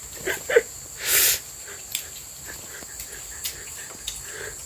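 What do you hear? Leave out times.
Cats in a squabble.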